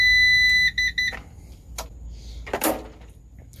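CyberPower UPS beeping as its power button is pressed to switch it off: one long high-pitched beep, then three quick short beeps. A single click follows about two seconds in, and a brief rustle near three seconds.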